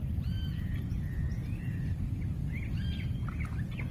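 Birds calling over a steady low rumble: a short arched call heard twice, with a warbling phrase and quick chirps between.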